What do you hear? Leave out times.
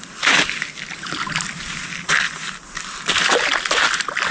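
Water splashing and sloshing in short, irregular bursts as a hooked brook trout is fought and landed.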